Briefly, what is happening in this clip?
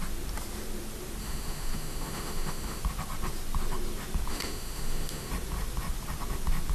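A Pilot E95S fountain pen's medium nib writing on a small paper card, scratching softly in short, broken strokes as letters are formed.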